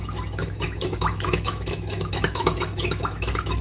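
Metal spoon stirring milk in a glass bowl, with light, quick scrapes and clinks against the glass as the sugar dissolves.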